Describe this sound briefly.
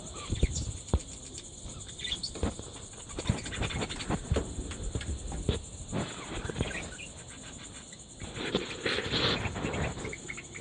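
Budgerigars in an aviary chirping and chattering in short, scattered calls.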